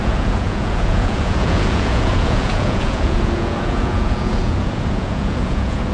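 Wind rumbling on the microphone over the noise of street traffic.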